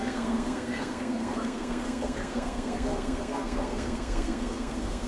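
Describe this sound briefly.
MBTA Red Line subway train standing at the platform.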